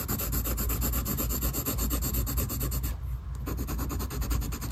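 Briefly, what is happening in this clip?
Green colored pencil scratching on sketchbook paper in quick back-and-forth shading strokes, with several brief pauses.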